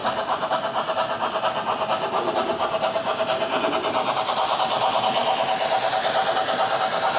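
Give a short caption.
HO-scale model train of tank wagons rolling along the track: a steady clatter of small metal wheels over the rails.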